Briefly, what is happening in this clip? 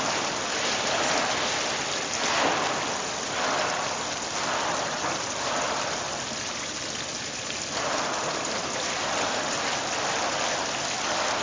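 Steady splashing and pattering of running water, swelling and easing slightly over time.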